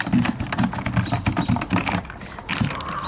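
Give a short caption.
Hard plastic bucket knocking, clattering and scraping as a dog with its head stuck inside it shakes and moves about, a run of irregular hollow knocks throughout.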